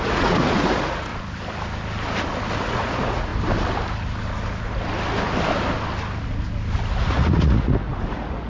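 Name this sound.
waves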